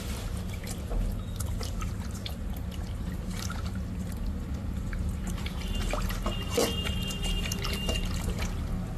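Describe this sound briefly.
Water sloshing, trickling and dripping as small whole fish are rinsed by hand in a stainless steel bowl.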